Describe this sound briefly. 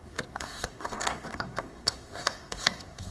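Cardstock being folded along its score lines and rubbed down with a bone folder: faint, irregular light taps, scrapes and paper rustles.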